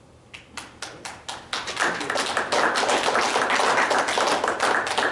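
Small audience applauding: a few scattered claps about half a second in, building into steady applause, then thinning out near the end.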